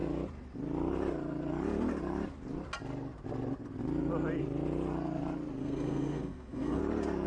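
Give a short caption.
Yamaha Tenere 700 parallel-twin engine under way on a dirt trail.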